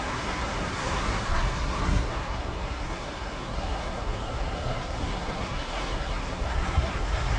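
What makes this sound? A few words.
outdoor ambience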